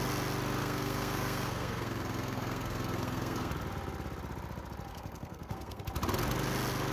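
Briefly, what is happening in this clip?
Wolf TB46B walk-behind lawn mower's four-stroke engine running steadily on its own fuel supply after its carburettor was cleaned.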